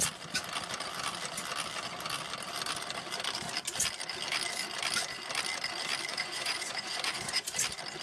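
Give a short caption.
Horizontal Armstrong Quam hit-and-miss gas engine running: its gear-driven valve gear clatters steadily, with sharp knocks at irregular intervals.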